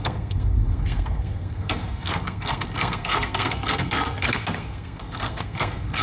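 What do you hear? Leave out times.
Hand ratchet clicking in quick runs as the mounting bolts of a new air-conditioning condenser are wound in, with a few dull knocks along the way.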